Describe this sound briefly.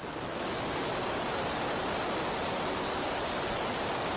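Electric RC airplane in flight: a steady rushing noise of propeller and airflow.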